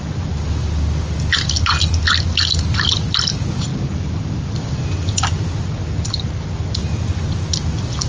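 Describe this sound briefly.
A common raven pecking and crunching thin ice with its beak.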